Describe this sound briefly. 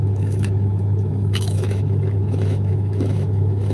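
A steady low hum throughout, with scattered sharp crackles and clicks, several in quick clusters, as snack crackers and their wrapping are handled.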